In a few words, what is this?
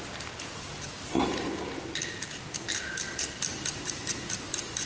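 quick-release plate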